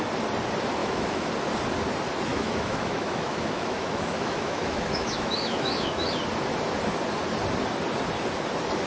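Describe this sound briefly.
Steady rush of flowing river water.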